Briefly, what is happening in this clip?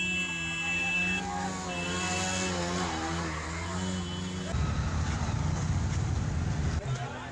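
Motorcycle engines running as a group of bikes rides past, with voices shouting over them.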